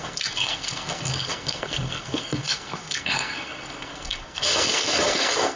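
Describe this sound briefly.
Close-miked mukbang eating of naengmyeon, cold buckwheat noodles in broth: chopsticks click against the stainless-steel bowl and broth drips and splashes as noodles are lifted out.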